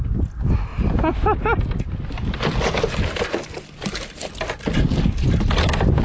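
A freshly landed red drum thrashing in a rubber landing net as it is hauled aboard a kayak, with water splashing and rapid clattering knocks against the net and hull from about two and a half seconds on. Wind buffets the microphone throughout.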